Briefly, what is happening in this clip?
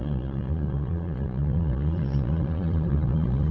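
Steady low rumble of a car driving along a road, heard inside the cabin: engine and tyre noise.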